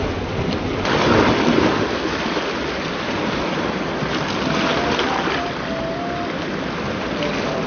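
Sea waves washing against the rocks of a rocky shore, a steady surf wash with a louder surge about half a second in.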